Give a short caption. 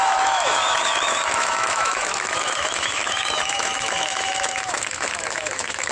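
Stadium crowd applauding and cheering: dense clapping with long whoops and shouts rising and falling above it.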